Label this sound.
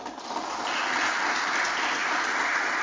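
applause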